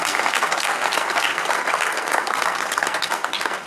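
An audience clapping, loud and dense, beginning to thin out near the end.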